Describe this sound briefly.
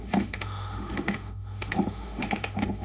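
Irregular plastic clicks and taps from an electric gravity salt grinder being handled while its grind-adjusting knob at the top is turned.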